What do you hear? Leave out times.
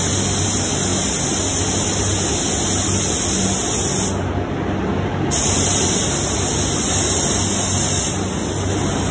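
Paint spray gun laying down clear coat.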